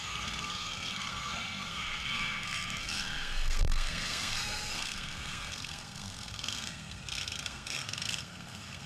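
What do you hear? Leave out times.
Motorcycle engines running close by.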